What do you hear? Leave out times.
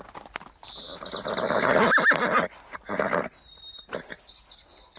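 Horses neighing.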